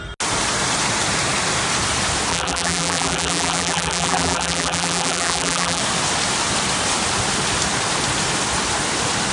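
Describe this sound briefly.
Heavy monsoon rain pouring down, a loud, dense, steady hiss.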